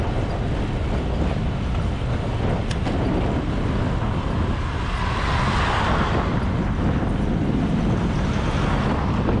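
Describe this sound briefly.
Wind rushing over a handlebar-mounted action camera's microphone while cycling, a steady low rumbling noise.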